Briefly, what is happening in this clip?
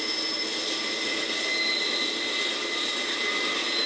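Freight train wheels screeching on a curve, several high squealing tones held steadily over a rumble, as an autorack train rounds the bend. Played through laptop speakers, so the sound has almost no low end.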